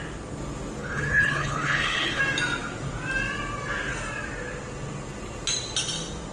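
A cat meowing three times, each meow rising and then falling in pitch. About five seconds in come two quick clinks of a metal spoon against a glass bowl.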